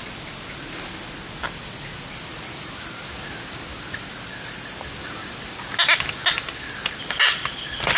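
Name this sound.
parrot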